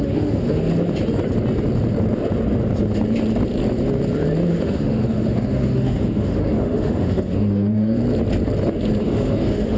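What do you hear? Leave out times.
Mitsubishi rally car engine at full effort, loud inside the caged cabin, revving up and dropping back again and again as it is driven hard along a gravel stage.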